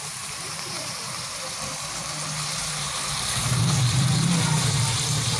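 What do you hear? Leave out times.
Chopped beetroot in spiced oil sizzling steadily in a frying pan as it is stirred with a wooden spatula.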